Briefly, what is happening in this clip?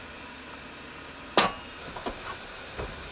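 Kitchen handling sounds at a camper van's counter: scattered clicks, taps and rustles of a paper cup-noodle lid and utensils.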